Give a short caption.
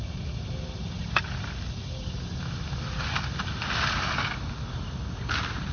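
Long-handled loppers cutting woody blackberry floricanes.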